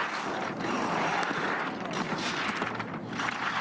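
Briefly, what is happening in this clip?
Giant slalom skis carving turns on the snow.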